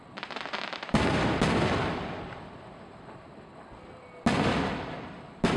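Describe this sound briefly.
Aerial firework shells bursting overhead.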